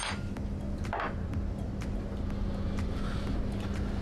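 Light kitchen clatter of tongs, plate and pan as grilled chicken pieces are plated, with two short scrapes about a quarter second and a second in. A steady low hum runs underneath.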